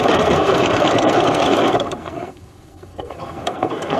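Domestic sewing machine running, stitching through several layers of pieced fabric strips, and sounding quite loud. It slows and stops about two seconds in, then starts sewing again near the end.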